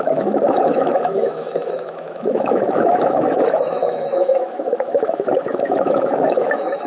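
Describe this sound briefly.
A scuba diver breathing through a regulator underwater.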